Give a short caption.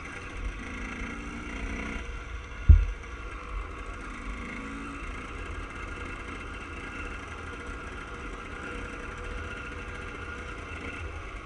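Motorcycle engine running and revving in traffic.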